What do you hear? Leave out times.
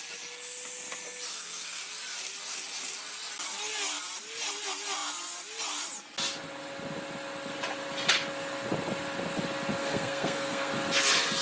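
A power tool running while cutting wood: a steady motor tone under an irregular rasping and clicking of the cut.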